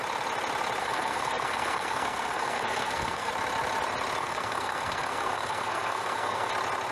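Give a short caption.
Cummins ISM 10.8-litre inline-six turbo diesel in a semi truck, running steadily.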